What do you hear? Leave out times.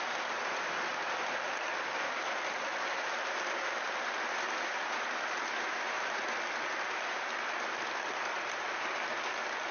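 OO/HO scale model trains running on the layout's track.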